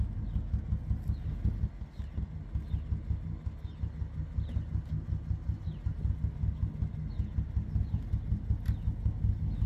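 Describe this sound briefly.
The 312 V8 of a 1957 Ford Fairlane idling with standard mufflers, heard at the exhaust: a steady low pulsing.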